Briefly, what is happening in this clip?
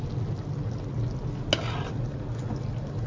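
Metal utensil scraping and scooping through cooked plov in the cooking pot.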